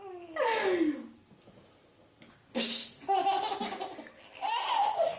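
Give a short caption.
An eight-month-old baby laughing in repeated peals of belly laughter, set off by a woman's fake sneezes.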